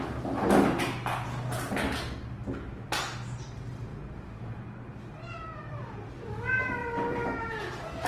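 A cat meows twice, a short falling meow and then a longer one lasting about a second. Before the meows come scattered knocks and rustling, with a sharp knock about three seconds in.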